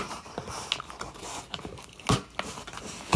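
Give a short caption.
Packing tape being picked at and torn on a cardboard box, with irregular sharp crackles and short rasps.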